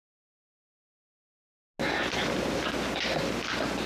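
Dead silence for about two seconds, then a home camcorder's steady hiss with short, sharp sucking and smacking noises from a baby feeding hard on a bottle of rice cereal.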